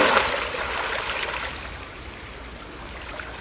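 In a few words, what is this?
water splashing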